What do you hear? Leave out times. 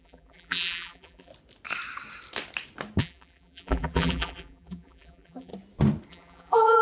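Children drinking from plastic water bottles, with light crinkling of the bottles and several sharp knocks as they are handled and set on the table.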